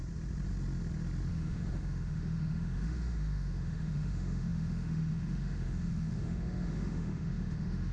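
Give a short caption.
BMW S1000RR inline-four engine heard from on board.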